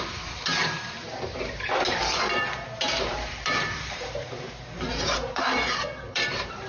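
A spatula scraping and knocking against a metal wok while squid and green chilies are stir-fried, about eight uneven strokes with a short ring after some of them, over a light sizzle of the squid cooking in its own juices.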